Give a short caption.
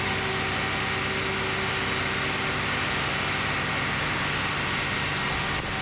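2006 DAF LF75.360 dump truck's diesel engine idling.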